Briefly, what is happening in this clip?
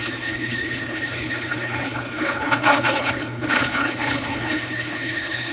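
WEN 3962 10-inch bandsaw running with a steady motor hum while its blade cuts through a thin strip of wood.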